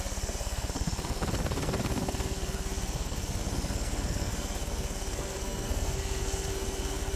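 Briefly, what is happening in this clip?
Mosquito ultralight helicopter's engine running at a steady speed, heard close up from a camera mounted on the airframe.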